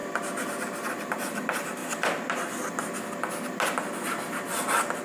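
Chalk writing on a chalkboard: short scratching strokes with sharp taps as the chalk strikes the board, the loudest taps about two and three and a half seconds in.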